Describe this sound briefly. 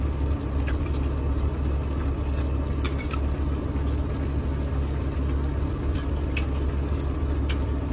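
Beef and octopus in sauce bubbling steadily in a hot grill pan, with scattered small clicks of chopsticks and the sounds of eating.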